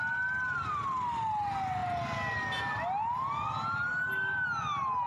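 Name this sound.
ambulance siren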